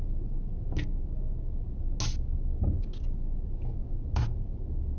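Four scattered light clicks over a low steady hum, the loudest just past two seconds in.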